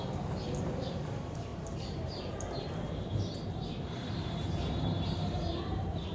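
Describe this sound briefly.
Small birds chirping in the background.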